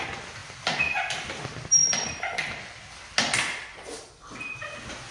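Hand-operated drywall mud pump on a compound bucket being stroked about once every second and a bit, filling an automatic taper with joint compound. Each stroke starts with a sudden clack and trails off with short squeaks.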